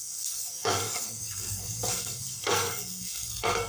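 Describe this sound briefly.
Spatula mashing and stirring a thick beetroot and potato mixture in a non-stick frying pan.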